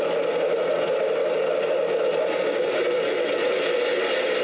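Remote-control Sherman tank's built-in sound unit playing a loud, steady engine-running sound while the tank stands still.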